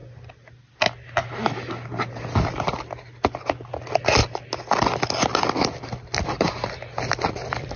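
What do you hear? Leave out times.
Handling and unboxing a Tomica die-cast toy car: scattered clicks and rustles of the small cardboard box being opened and tearing, and the toy car's wheels rolled over carpet.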